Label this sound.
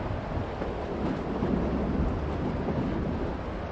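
sea waves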